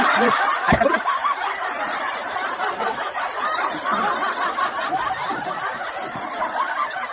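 Canned audience laughter: a dense crowd laughing together, starting sharply and breaking off suddenly near the end.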